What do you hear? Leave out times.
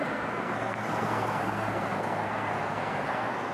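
Road traffic.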